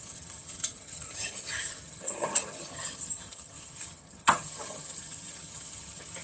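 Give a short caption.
Oil sizzling steadily under a paneer paratha on a hot iron tawa.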